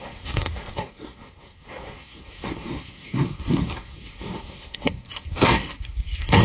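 A cloth rubbing and wiping over a tractor's painted metal hood, with light scattered knocks. Two sharp knocks about a second apart come near the end, followed by a steady low rumble that sets in just before the close.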